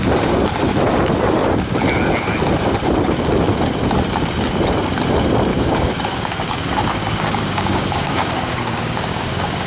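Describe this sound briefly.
Horses' hooves clip-clopping on the road as horse-drawn landau carriages pass.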